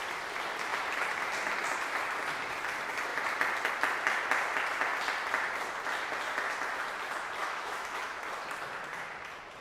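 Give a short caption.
Audience applauding.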